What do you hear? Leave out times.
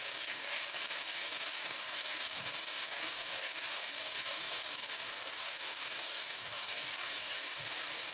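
Onions, scallions and freshly added pounded garlic and pepper sizzling in hot oil in a nonstick frying pan, stirred with a spatula that knocks lightly against the pan a few times.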